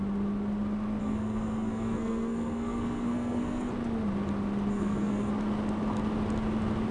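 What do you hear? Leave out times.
Renault Clio RS 197's 2.0-litre four-cylinder engine heard from inside the cabin, pulling high in the revs.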